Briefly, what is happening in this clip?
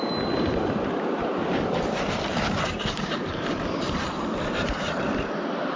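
Shallow mountain stream running over stones: a steady rush of water, with scattered small clicks and knocks.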